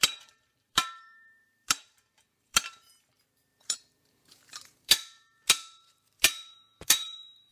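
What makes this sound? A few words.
hammer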